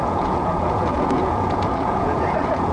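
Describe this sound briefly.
Steady rushing wind and tyre-on-asphalt road noise picked up by a bicycle-mounted action camera while riding.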